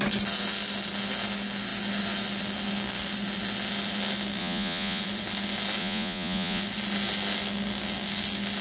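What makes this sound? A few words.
MIG welder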